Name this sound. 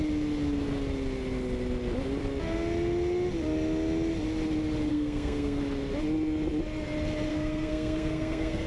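motorcycle engine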